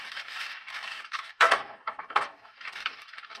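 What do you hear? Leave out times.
Plastic wrapping crinkling and rustling as frozen fish fillets are unwrapped by hand.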